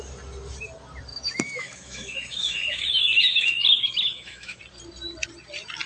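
Small birds chirping and twittering, loudest in the middle, with one sharp click about a second in.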